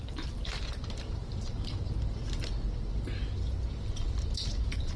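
Eating sounds: hands pulling apart a whole roast chicken and mouths chewing it, heard as scattered small wet clicks and smacks over a low steady hum.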